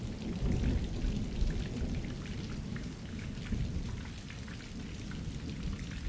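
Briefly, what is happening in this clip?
Thunderstorm.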